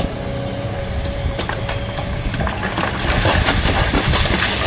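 Kobelco hydraulic excavator's diesel engine running steadily under load, with clanks and rattling knocks of stone that come thicker from about halfway through as the bucket loads a steel dump-truck bed.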